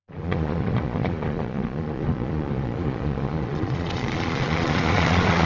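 Automatic car wash heard from inside the car: water and foam spraying and washing over the windshield and body as a steady rumbling wash, with a few faint ticks, growing a little louder toward the end.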